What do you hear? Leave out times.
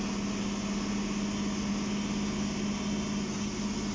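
MAN NL263 low-floor city bus on the move, heard from inside the passenger cabin: its rear-mounted MAN D2866 six-cylinder diesel running steadily under way.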